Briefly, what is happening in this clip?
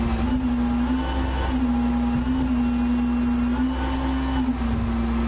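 1996 Volvo WX64 garbage truck's diesel engine running at raised revs with slight wavers.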